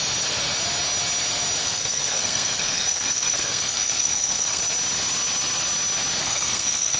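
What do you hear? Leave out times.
Two jet-powered drag cars' turbine engines running at high power on the starting line with afterburners lit: a steady loud jet rush topped by a high, steady turbine whine.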